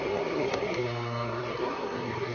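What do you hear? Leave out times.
Kirby Heritage upright vacuum cleaner running steadily on a rug, its motor at full speed: a steady whine of several tones over rushing air.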